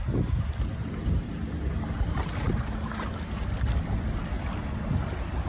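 Shallow floodwater from a cloudburst running in sheets over asphalt, a steady rush of water, with wind buffeting the microphone.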